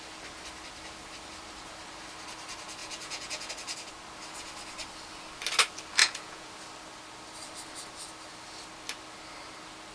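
Fine paintbrush dabbing and stroking on paper, a run of light, quick scratchy ticks, with two sharp clicks close together about five and a half seconds in and a lighter one near the end. A faint steady hum lies underneath.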